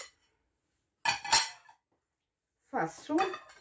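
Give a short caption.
A metal spoon clinking and scraping against ceramic plates and a glass salad bowl as food is scraped off the plates into the bowl, in several short bursts.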